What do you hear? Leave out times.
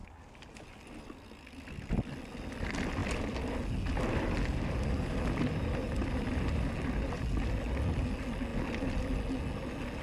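Mountain bike ridden fast along a dirt forest trail: a loud, steady rumble of tyres on the ground, with clicks and knocks from the bike over rough ground.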